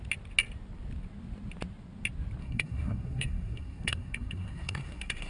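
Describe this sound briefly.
Long binding rods and brushwood being twisted and woven along the top of a laid hedge by gloved hands, with irregular woody cracks, creaks and twig clicks.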